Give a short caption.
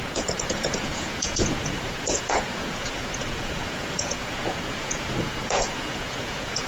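Computer keyboard typing: faint, irregular key clicks in uneven bunches, with short pauses between them.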